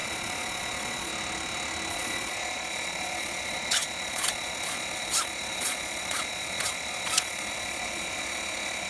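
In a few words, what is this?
pliers on anvil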